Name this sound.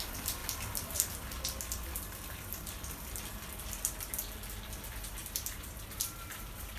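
dripping water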